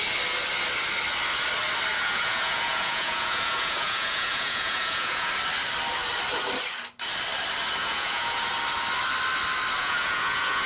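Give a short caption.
Corded jigsaw cutting half-inch MDF along a curved line, running steadily.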